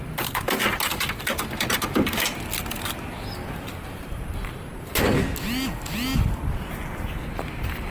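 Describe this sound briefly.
Toyota Innova's bonnet being shut.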